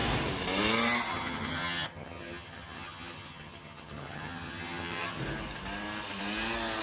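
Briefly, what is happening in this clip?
Piaggio Zip scooter with a swapped-in 125cc Runner engine revving hard, its pitch rising and falling over and over as the throttle is opened and eased off.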